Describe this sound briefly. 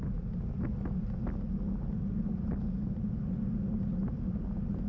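Steady, loud wind buffeting on the microphone of a camera on a moving road bike, mixed with the rumble of the tyres on the road. Occasional faint ticks and knocks from road bumps.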